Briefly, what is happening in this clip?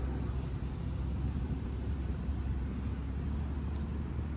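Road traffic.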